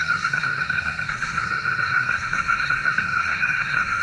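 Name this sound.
frog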